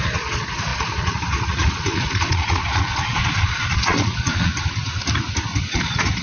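Footsteps crunching on railway track ballast, a steady run of short gravel crunches over a low rumble.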